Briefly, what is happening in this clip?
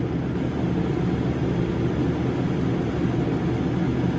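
A steady, low mechanical drone that keeps an even level throughout.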